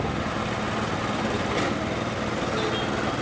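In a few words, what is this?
vehicle horn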